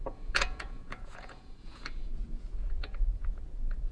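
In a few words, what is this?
clicks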